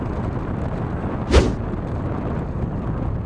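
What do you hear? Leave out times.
Wind buffeting the microphone over a small motorbike riding along a road, a steady rushing noise.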